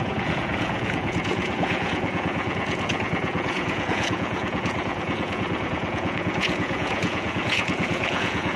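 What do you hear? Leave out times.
Outrigger fishing boat's engine running steadily while underway, a fast, even rumble, with water splashing along the outrigger.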